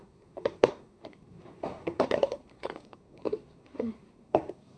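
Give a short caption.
A child's mouth noises while he holds a Warheads extreme sour candy in his mouth: irregular short clicks and lip smacks with soft breathy sounds.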